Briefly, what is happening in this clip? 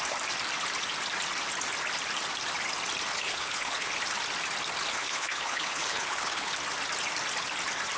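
Shallow creek water trickling steadily, with a few small sharp plinks.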